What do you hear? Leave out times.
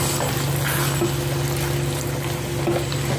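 Spoon stirring thick chicken masala in a metal pan, with a few short taps and scrapes against the pan over a faint sizzle of frying. A steady low hum runs underneath.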